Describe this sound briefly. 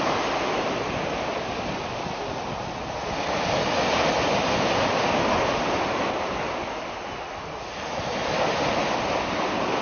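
Small sea waves breaking and washing up a sandy beach.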